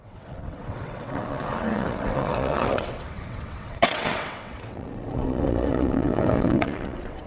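Skateboard wheels rolling on pavement, growing louder, with a click about three seconds in and a sharp, loud clack about a second later. The rolling then picks up again and fades away.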